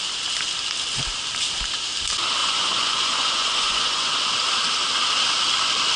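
Steady hiss of a shallow, rocky stream running over stones in the rain, getting a little louder about two and a half seconds in. A few sharp clicks sound over it, the loudest a little past two seconds.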